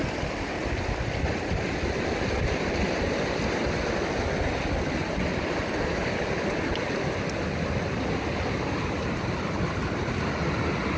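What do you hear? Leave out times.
Muddy, swollen stream rushing over rocks: a steady wash of running water.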